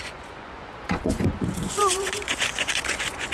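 Hand-held spice grinder twisted over raw fish fillets: a fast run of dry, crunching clicks starting about a second in.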